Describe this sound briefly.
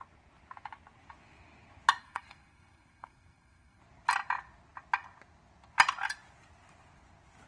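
Scattered metal clinks and knocks as a pair of new Eaton truck brake shoes and their coil return spring are handled and hooked together, with a few sharper knocks among lighter taps.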